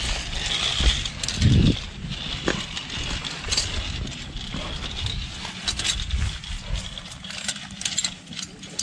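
Wind buffeting the microphone in uneven gusts, the strongest about one and a half seconds in, with scattered sharp clicks and knocks of climbing gear.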